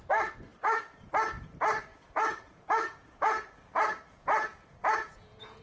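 A dog barking in a steady rhythm, about two barks a second, then stopping about five seconds in.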